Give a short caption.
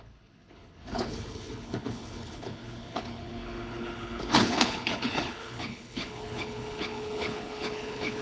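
Canon PIXMA G3010 inkjet printer starting up after a button press and feeding a sheet through. Its motors and rollers click and whir.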